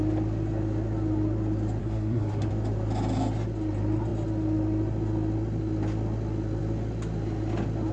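Diesel engine of a JCB backhoe loader running under load as its hydraulic arm swings the bucket, a steady low drone with a wavering whine over it. Near the end there is a short clatter as the bucket dumps soil and clods into the tractor trolley.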